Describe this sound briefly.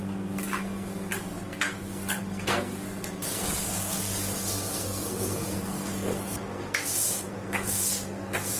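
Bakery clean-up noises over a steady low hum.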